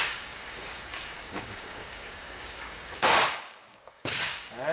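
Two pistol shots fired about three seconds apart, the first right at the start and the second louder, each a sharp crack with a short echoing tail.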